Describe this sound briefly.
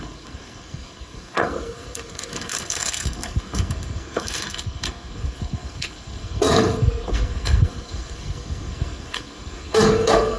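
Cookware and dishes being handled in a kitchen.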